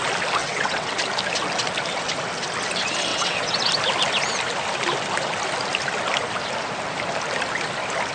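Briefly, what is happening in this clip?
Steady rush of running water, like a flowing stream, with a few high chirps over it.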